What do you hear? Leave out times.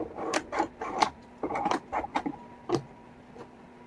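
Wooden jigsaw puzzle pieces clicking and tapping against each other and the table as they are picked up, sorted and pressed into place. The clicks come in two busy flurries.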